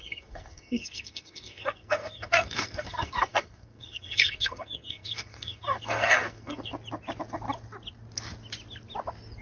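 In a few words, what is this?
chicken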